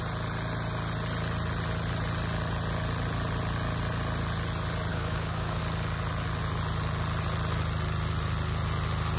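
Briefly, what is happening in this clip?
Vacuum cleaner running steadily, its suction driving a Lego dual-overhead-cam vacuum engine. A fast, even mechanical clatter from the engine runs under the steady hiss of the suction.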